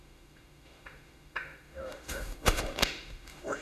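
Narration from a video clip played through the lecture hall's speakers, faint at first over a steady low hum. A few sharp knocks come about halfway through and are the loudest sound.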